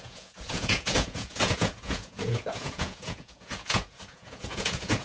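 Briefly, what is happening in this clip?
Small pocket knife slicing through the packing tape and cardboard of a large parcel, with irregular scraping, crackling and tearing sounds as the blade is worked along the lid.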